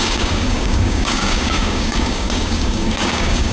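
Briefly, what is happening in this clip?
Badminton rackets striking the shuttlecock in a fast doubles rally.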